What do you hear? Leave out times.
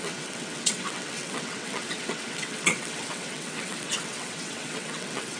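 Steady hiss of rain falling outside, with a few small clicks from a fork picking through a plate of rice.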